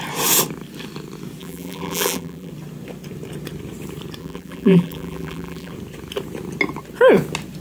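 Domestic cat purring steadily, close to the microphone. A short noodle slurp comes at the start.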